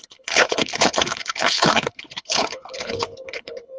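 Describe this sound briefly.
The foil wrapper of a trading-card pack crinkles as it is torn open and the cards are slid out.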